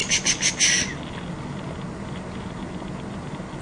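A quick run of about six short, high-pitched clicks or chirps in the first second, then faint room tone.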